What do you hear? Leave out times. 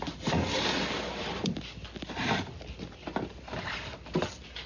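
Handling noise: scattered light knocks and clicks.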